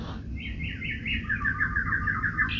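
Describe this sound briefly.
A songbird sings long, rapid chattering phrases of quickly repeated notes with short pauses between them, over a low steady rumble.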